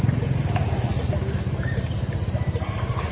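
Live duckling bait peeping faintly a few times, short falling high-pitched peeps, over a low steady hum.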